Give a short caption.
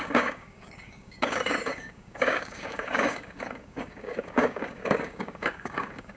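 Tools clinking and rattling as a hand rummages through a toolbox, in uneven bursts of sharp metallic clicks.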